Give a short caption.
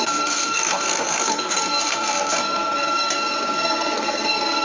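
Wood lathe running with a steady whine while a hand-held turning tool cuts a large spinning wood blank.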